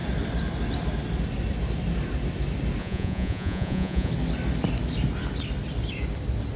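Steady outdoor background noise with a few short, faint chirps about half a second in and scattered light clicks in the second half.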